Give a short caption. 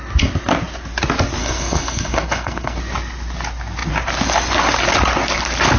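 Plastic wrapping and cardboard of a trading-card booster box crinkling and crackling as the box is unwrapped and opened by hand, with irregular sharp clicks and rustles throughout.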